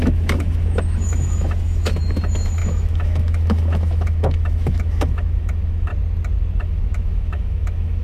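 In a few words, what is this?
car engine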